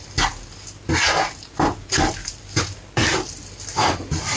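Spatula scraping and stirring thick rice-flour dough in a non-stick pan, in quick repeated strokes about two a second. The flour is being worked into the hot water to make the steamed-dough casing (ukad) for modak.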